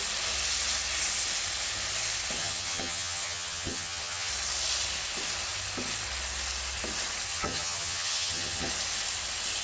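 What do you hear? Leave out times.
Chicken wings sizzling in a sauce reduced to a thick, sticky glaze in a nonstick wok, stirred with a wooden spatula that taps and scrapes against the pan.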